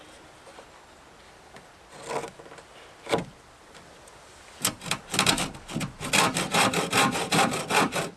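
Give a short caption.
A few scattered knocks of wood on wood.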